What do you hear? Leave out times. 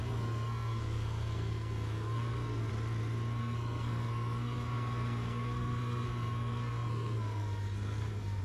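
Taiga Varyag 550 V SE snowmobile running at a steady cruise.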